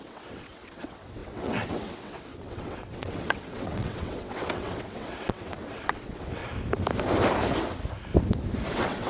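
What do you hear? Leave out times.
Skis hissing through soft powder snow in a run of turns, the hiss swelling with each turn at irregular intervals, with wind buffeting the microphone.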